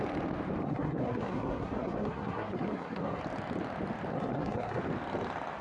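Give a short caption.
Engines of a Boeing 747-8 running as the jet rolls out along the runway after landing: a steady jet rumble with small rises and falls.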